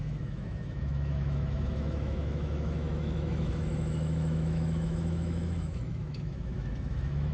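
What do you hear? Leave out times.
Peterbilt 359's diesel engine heard from inside the cab, pulling hard through the gears of a twin-stick transmission.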